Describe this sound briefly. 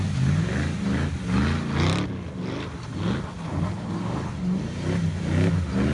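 Fox-body Ford Mustang engine idling.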